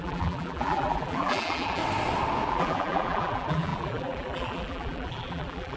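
A few sharp knocks of a racquetball being hit and bouncing, echoing around the enclosed walled court, the strongest about a second and a half and two and a half seconds in.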